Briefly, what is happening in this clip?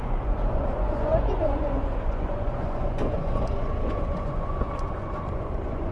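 Steady low rumble of idling vehicle engines in a traffic jam, with faint voices in the background.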